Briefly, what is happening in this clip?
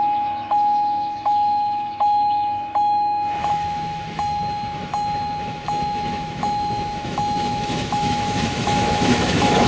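Steam train of an E 3/3 tank locomotive and vintage carriages running past: a rumble of wheels with a high wheel squeal and clicks over the rail joints, fading as it goes away.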